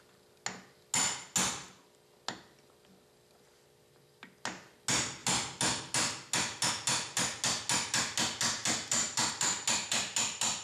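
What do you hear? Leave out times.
Hammer tapping a gear shaft out of a South Bend 9-inch lathe's apron. First come a few spaced blows.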